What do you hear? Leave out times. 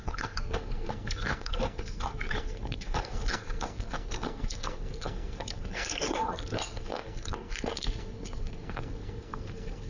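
Close-miked eating of small sea snails: sucking the meat out of the shells and chewing, with many small wet clicks and a few louder sucks spread through.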